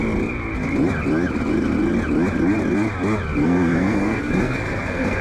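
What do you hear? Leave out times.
Yamaha YZ125 two-stroke dirt bike engine revving up and down over rough ground.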